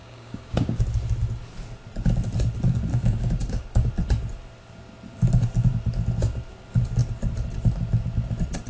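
Typing on a computer keyboard, rapid key clicks in bursts with a dull thud from the desk, starting about half a second in and pausing briefly around the middle before resuming.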